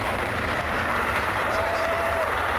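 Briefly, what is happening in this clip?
Concorde's Olympus 593 turbojets at full takeoff power with the afterburners (reheat) lit during the takeoff roll.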